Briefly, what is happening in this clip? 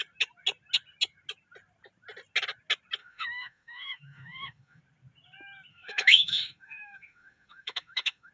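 Baby monkey giving distress calls: runs of short, high squeaks and chirps, some rising and falling in pitch.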